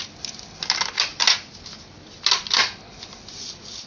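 Plastic clicks and clatter of a cassette being set into a Sony Walkman WM-GX322 and its cassette door snapped shut: a few light clicks about a second in, then two sharp clicks in quick succession just past the middle, the loudest sounds.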